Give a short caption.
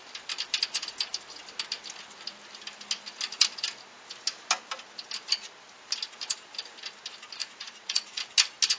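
Hand ratchet clicking in quick runs with short pauses as the 17 mm bolts holding a front wheel hub assembly to the steering knuckle are turned out; the bolts are turning easily.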